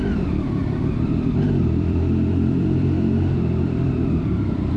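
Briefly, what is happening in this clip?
Sport motorcycle engine running at low speed.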